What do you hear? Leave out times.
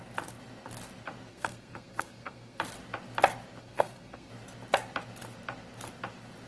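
Chef's knife chopping walnuts on an end-grain wooden cutting board.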